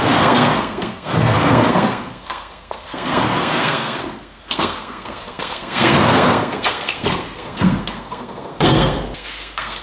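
Heavy live-edge ash slab dragged and turned across a workbench top: several scraping slides of about a second each, then two knocks, the second the loudest.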